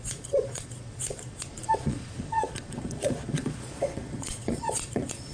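Grooming scissors snipping through a puppy's coat: a run of sharp, short snips at an uneven pace, roughly two or three a second, as the hair around the foot and back of the leg is tidied.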